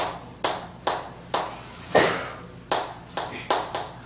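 Chalk writing on a chalkboard: about eight sharp taps as the chalk strikes the board for each stroke, with light scratching between them.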